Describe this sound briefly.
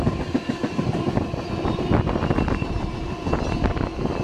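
Freight cars of a passing train rolling by close at speed: a steady rumble and rattle of wheels on rail with repeated clicks.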